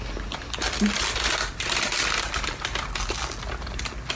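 Paper pastry bag crinkling and rustling as a croissant sandwich is held in it and bitten into, mostly between about a half and two and a half seconds in.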